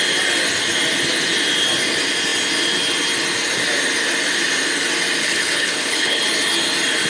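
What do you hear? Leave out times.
Dog grooming dryer blowing steadily: a constant, even rush of air.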